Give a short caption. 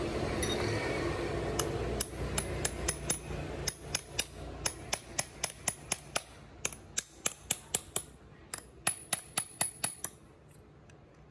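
Metal hand tools (a short steel pipe and pliers) clicking and tapping against steel wire set in a bamboo stick.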